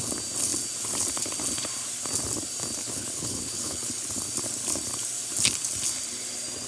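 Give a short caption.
Bissell upright vacuum cleaner running.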